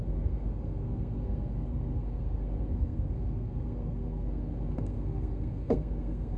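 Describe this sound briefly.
A metal utensil stirring liquid soft-bait plastic in a glass measuring cup.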